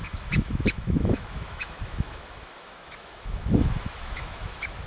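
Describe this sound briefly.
Great spotted woodpeckers calling: runs of short, sharp, high-pitched notes in quick succession, coming in three bursts.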